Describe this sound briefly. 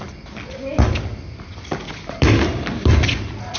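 A light inflatable air volleyball being struck by hand during a rally.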